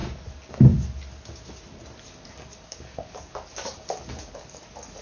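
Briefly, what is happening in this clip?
Month-old Hungarian Vizsla puppies scrambling and tussling on a shaggy mat.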